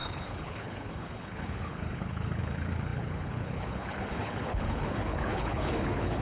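Low rumble of a vehicle engine, growing louder over the last two seconds, with a brief high chirp just after the start and a single knock about four and a half seconds in.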